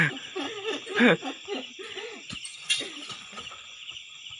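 Oil palm fruit bunches being pitched up onto a cargo truck with spiked poles, with a few sudden knocks, the loudest about a second in. Men's low voices come in and out, over a steady chirping of crickets.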